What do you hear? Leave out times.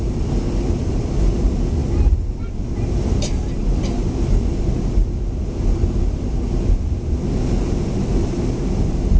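Cabin noise inside a Boeing 737-500 taxiing: a steady low rumble and hum from its CFM56-3 turbofan engines and the airframe.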